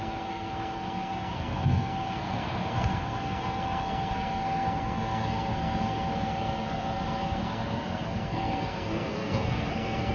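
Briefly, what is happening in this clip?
Garbage truck idling at the kerb with a steady hum.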